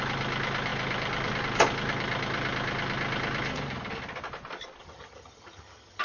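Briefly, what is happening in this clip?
Compact tractor engine running.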